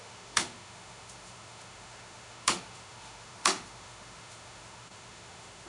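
A large knife chopping through roasted meat with crisp skin and striking the chopping block: three sharp chops, the last two about a second apart.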